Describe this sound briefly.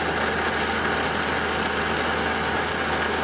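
Montabert HC170 hydraulic top-hammer rock drill hammering steadily as it drills down into rock, together with the drilling rig's engine running. The sound is loud and even, with no pauses.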